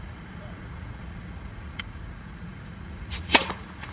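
Tennis racket striking a ball: one sharp crack about three and a half seconds in, after a single fainter tap around two seconds in, over a steady low rumble.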